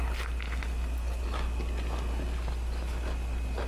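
A person biting into and chewing a corn-tortilla taco filled with fresh onions. Faint soft crunches and mouth clicks come every second or so over a low steady hum.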